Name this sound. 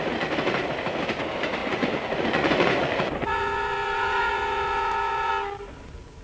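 steam train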